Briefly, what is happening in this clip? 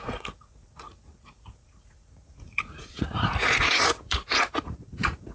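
Close-miked eating: a person biting and chewing chicken.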